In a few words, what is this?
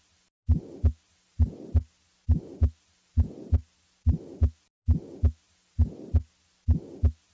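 heartbeat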